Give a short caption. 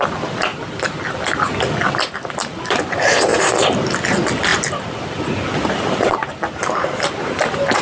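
Close-miked mouth sounds of a person eating curried meat by hand.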